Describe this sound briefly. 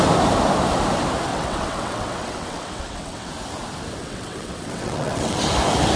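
Sea waves breaking on a sand-and-pebble shore.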